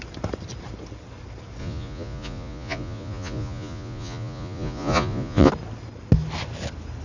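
Small plastic clicks and rustles as a wiring-harness connector is worked onto a Honda Odyssey ignition switch. A loud, sharp click about five and a half seconds in is the connector latching home, followed shortly by a second knock.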